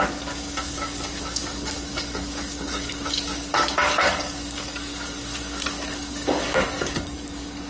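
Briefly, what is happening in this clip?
Batter frying faintly in a covered skillet, with a glass pan lid knocking and clinking against the pan's metal rim several times, including a quick cluster of three clinks. A steady low hum runs underneath.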